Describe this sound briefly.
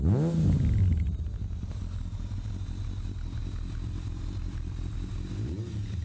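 Kawasaki ZRX1200R's inline-four engine running through a carbon slip-on silencer.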